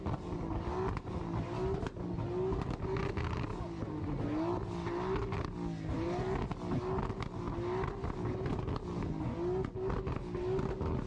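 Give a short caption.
Loud, steady car engine and exhaust noise.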